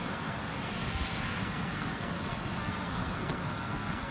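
FMWorld WD102 Pro rice combine harvester running steadily while cutting rice: its turbocharged 102-horsepower Mitsubishi engine and harvesting machinery make a constant noise.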